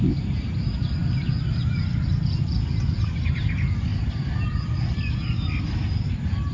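Outdoor background: a steady low rumble with faint birds chirping and insects calling.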